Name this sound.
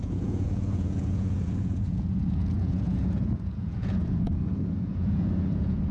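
UTV engine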